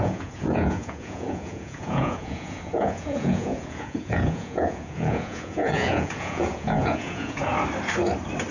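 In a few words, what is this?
pig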